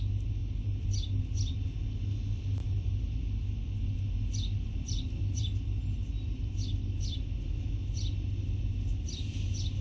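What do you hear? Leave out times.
A steady low rumble.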